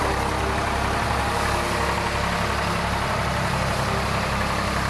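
Threshing machine running steadily in the field as crop is pitched into it: a constant low engine drone under a dense rushing noise from the machine.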